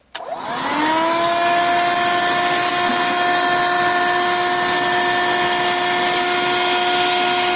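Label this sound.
vacuum cleaner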